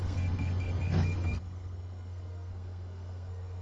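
MRI scanner running: a steady low drone with rapid high-pitched beeping pulses, about five a second. The beeping and most of the drone cut off suddenly about one and a half seconds in, leaving a fainter low hum.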